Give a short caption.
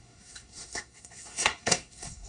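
Tarot cards being handled and set down on a tabletop.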